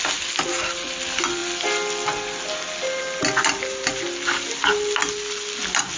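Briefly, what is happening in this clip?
Onion-tomato masala sizzling in a frying pan on a gas burner while it is stirred with a spatula. The spatula scrapes and knocks against the pan in frequent sharp clicks over a steady frying hiss, as the tomatoes are sautéed until soft.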